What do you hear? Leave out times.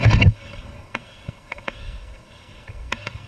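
A snowboard running fast over a bumpy, packed-snow run.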